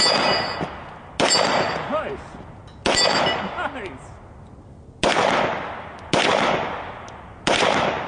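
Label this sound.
pistol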